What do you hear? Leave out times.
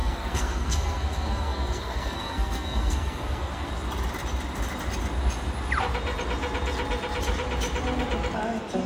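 Sydney light-rail trams (Alstom Citadis) passing slowly on street track.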